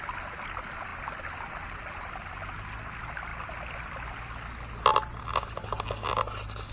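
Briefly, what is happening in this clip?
Floodwater flowing over a road: a steady rushing wash.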